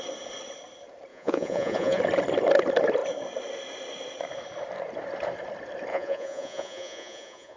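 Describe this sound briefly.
Scuba diver breathing through a regulator underwater.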